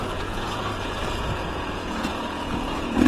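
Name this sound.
dirt bike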